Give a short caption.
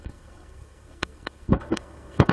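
A few sharp knocks.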